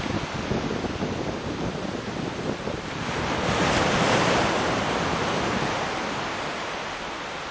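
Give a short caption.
Wind buffeting the camcorder microphone with a steady rushing hiss.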